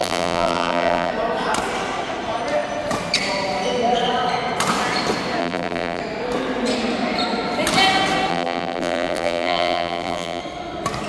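Doubles badminton rally: sharp smacks of rackets hitting the shuttlecock about every one to two seconds, with squeaks of court shoes on the vinyl court mat between the hits.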